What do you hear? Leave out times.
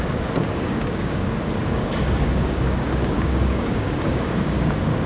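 Wind buffeting the microphone: a steady rushing noise with a low rumble.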